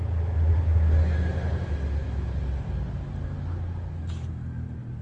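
A low engine rumble that swells about half a second in and then slowly fades, with a short hiss about four seconds in.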